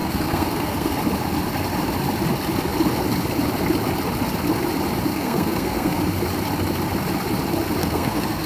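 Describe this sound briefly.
Small garden waterfall pouring over rocks into a pond: a steady, even rush of falling and splashing water.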